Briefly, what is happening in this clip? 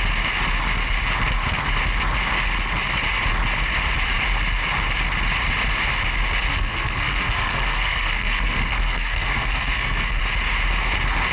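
Steady rush of wind and tyre noise from a car cruising at highway speed, even and unbroken throughout.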